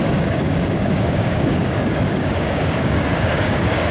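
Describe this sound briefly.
Freight train of covered hoppers and boxcars rolling past, a steady, even noise of wheels on the rails with no single loud event.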